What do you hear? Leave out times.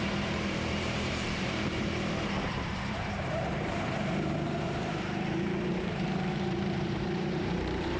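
Go-kart motor running hard and continuously, its pitch wavering a little as the kart is driven through corners.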